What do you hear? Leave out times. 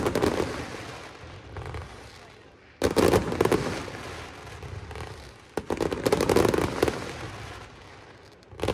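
Fireworks display.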